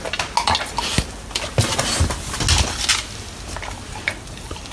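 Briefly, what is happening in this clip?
English bull terrier licking, biting and chewing at a piece of raw beef steak held in a hand: a run of irregular mouth clicks and smacks.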